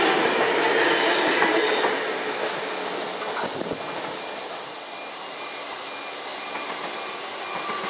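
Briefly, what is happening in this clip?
Double-deck electric intercity train approaching and passing at speed, its wheels clicking over the rail joints.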